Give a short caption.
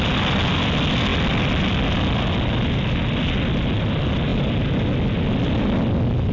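Fighter jet's engines running at high power on the runway, loud and steady, so loud that the recording stays pinned near full scale.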